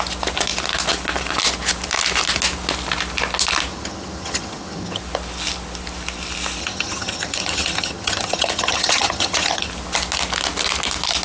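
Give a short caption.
Thin clear plastic packet crinkling and crackling as it is handled, torn open and squeezed to pour out kinako powder, in three stretches with pauses between.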